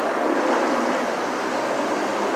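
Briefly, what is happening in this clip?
Steady rushing background noise under a concrete road bridge: traffic passing overhead, mixed with flowing creek water.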